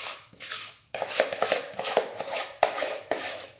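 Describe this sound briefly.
A utensil clinking and scraping against a mixing bowl and metal cake pan while chocolate cake batter is emptied into the pan.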